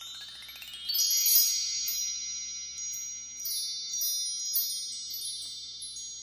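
Shimmering chime intro sting: a quick rising run of high chime notes, then bright tones ringing with scattered tinkles that slowly fade away.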